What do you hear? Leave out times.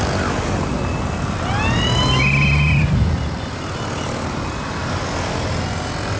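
VéloSoleX mopeds' small two-stroke engines running as they ride past.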